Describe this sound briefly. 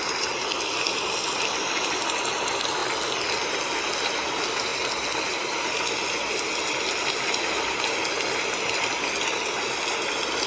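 Steady rushing, hissing noise like running water or rain, with no breaks and no change. It is the masking bed of a subliminal audio track.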